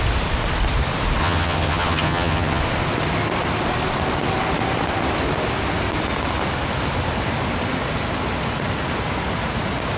O áudio da paisagem sonora foi gravado no cruzamento onde se encontra a ponte dentro do Parque Trianon, em São Paulo - SP, Brasil, no dia 17 de setembro de 2018, às 12:46pm, o clima estava chuvoso e com ventos leves. Foram usados apenas o gravador Tascam DR-40 com seus microfones condensadores cardióides, direcionados para fora, acoplado em um Tripé Benro.